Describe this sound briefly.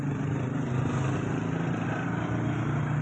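A motor vehicle's engine passes close by on the street, rising and falling in pitch as it revs.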